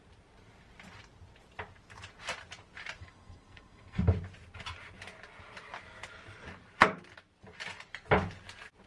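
Chef's knife cutting and handling a sheet of puff pastry on baking paper over a wooden board: soft scrapes, paper rustles and light taps, with three sharp knocks about four, seven and eight and a half seconds in.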